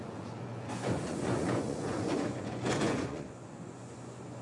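Kintetsu 8600 series electric train standing at a station: a steady low hum from its onboard equipment, under a loud rush of compressed air from the pneumatic sliding doors opening. The air rush swells twice, about a second in and again about two seconds later.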